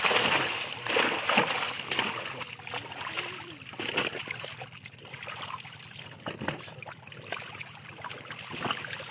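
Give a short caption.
Many large fish thrashing in shallow water inside a drawn-in seine net, making a continuous churning splash with irregular sharper splashes as they are handled.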